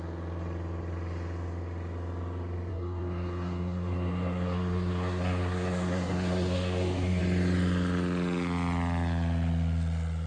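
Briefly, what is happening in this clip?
A single-engine bush plane taking off and passing low overhead.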